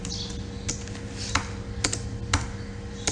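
A handful of irregular computer keyboard and mouse clicks while text is selected and deleted in a code editor, over a faint steady electrical hum.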